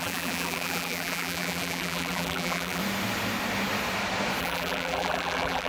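Chiltern Railways diesel multiple unit passing through the station and drawing away, the rush of its wheels and a steady low diesel engine hum fading as it goes.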